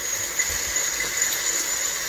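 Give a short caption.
Pisto of diced vegetables in tomato sauce simmering and reducing in a wide pan on a gas hob: a steady hiss with soft bubbling.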